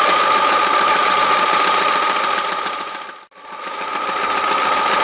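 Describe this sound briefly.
Frister Rossmann Cub 4 electric sewing machine running at speed and stitching through cloth, a steady motor whine over the rapid needle strokes.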